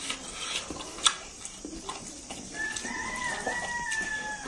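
A rooster crowing once, a long held call starting a little under three seconds in, over close eating sounds of smacking and clicks, with one sharp click about a second in.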